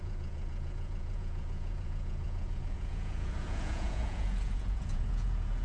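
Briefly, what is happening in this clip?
Jeep engine pulling steadily along a rough unpaved mountain road, heard from inside the cab as a continuous low rumble with road noise.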